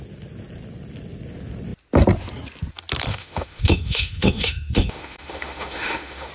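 A quick run of about eight loud, sharp cracks and knocks in close succession, with a low rumble before and after.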